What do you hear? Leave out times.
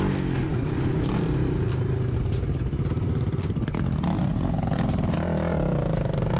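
A vehicle engine running steadily.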